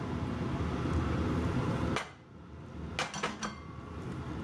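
A steady rushing noise, then a sharp click about two seconds in, followed a second later by a few quick metallic clinks as an aluminium lid is lifted off a skillet, knocking against the rim.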